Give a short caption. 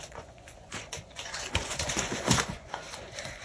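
Paper pages of a hardcover picture book being handled and turned: faint rustling and soft handling noises.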